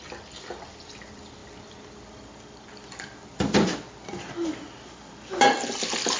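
Apple cider poured from a plastic jug into a glass measuring cup, with a short knock about halfway through. Near the end comes a louder splashing pour lasting about two seconds.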